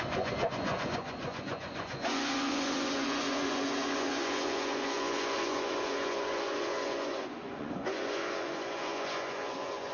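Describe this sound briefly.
Union Pacific 844, a 4-8-4 steam locomotive, passing at speed and blowing its steam whistle.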